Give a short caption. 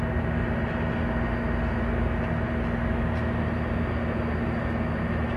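A steady machine hum over an even background noise, unchanging throughout.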